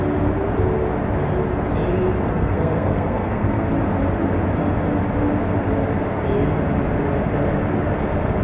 Schwechat, Rakúsko - 'Van egy álmom' / 'I have a dream'
On the road with Gyuri, a Hungarian migrant worker on his way from Linz to Szederkény, accompanied by a homey version of Abba's 'I have a dream' sounding from his car stereo - four minutes of illusions about Central Europe.